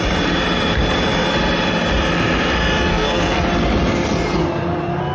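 iRobot Roomba i3 robot vacuum running as it drives across a wooden floor: a steady whir from its suction fan and brushes, with a short click about half a second in.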